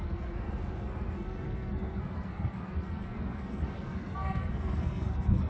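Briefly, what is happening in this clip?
Steady low outdoor rumble of distant road traffic, with wind buffeting the microphone.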